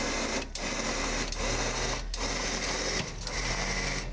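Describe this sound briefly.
Winch motor running steadily, hauling a snowmobile up a ramp into a pickup bed.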